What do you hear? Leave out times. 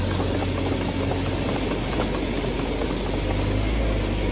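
Diesel engine of a small crawler bulldozer running steadily as it pushes a pile of dirt and stone.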